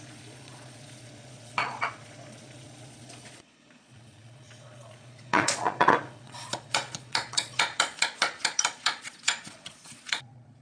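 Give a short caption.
Cooking and kitchenware sounds: metal utensils clinking and scraping against pans and dishes. Scattered single clinks.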